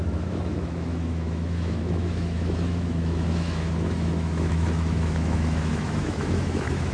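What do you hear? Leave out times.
Tinger Track TR5 tracked ATV's engine running.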